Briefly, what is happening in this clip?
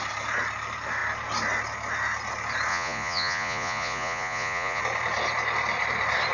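Outdoor background.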